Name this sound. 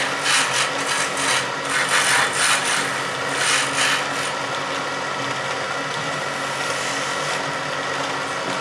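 wood lathe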